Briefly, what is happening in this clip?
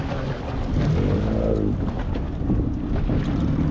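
Wind buffeting the microphone on a small open fishing boat at sea.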